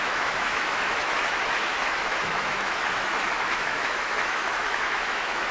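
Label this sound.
applause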